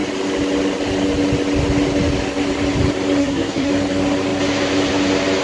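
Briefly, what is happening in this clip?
Steady machine hum, like a fan or small motor running, holding several low tones.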